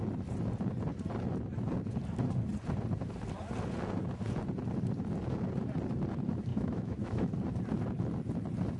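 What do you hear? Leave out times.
Wind buffeting the camera microphone in a steady, loud rumble over open water.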